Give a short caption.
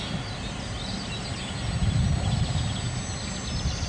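Strong gusty wind buffeting the microphone, a low rumble that swells and falls, with birds chirping in the background.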